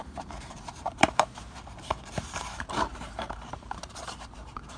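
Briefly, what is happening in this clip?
Stiff card roof panels rubbing, scraping and clicking against a model building as they are pressed and shifted by hand to seat them.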